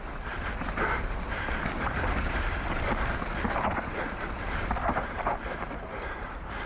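Wind buffeting the microphone in a steady low rumble, with irregular brief louder patches over it.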